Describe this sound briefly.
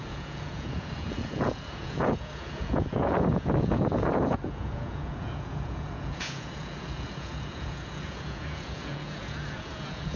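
Heavy diesel engine of a mobile crane running steadily with a low hum while it hoists a race boat.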